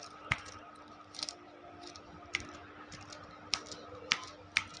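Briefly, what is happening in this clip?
A puppy's teeth clicking in sharp, irregular snaps, about seven in all, as it nibbles at its fur and paw while grooming itself.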